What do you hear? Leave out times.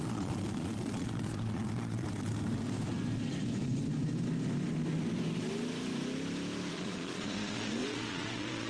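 Supercharged, methanol-fuelled V8 Hemi engines of a multi-engine pulling tractor running loud and revving.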